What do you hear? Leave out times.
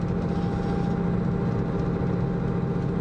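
A small passenger ferry's engine running steadily under way, a constant low drone.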